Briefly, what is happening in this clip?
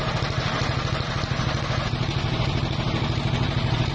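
Engine-driven homemade circular saw bench running under load, its large blade ripping lengthwise through old mahogany logs, with the motor's fast, even pulsing under the cutting noise. The sound of the cut shifts several times as pieces are fed and finished.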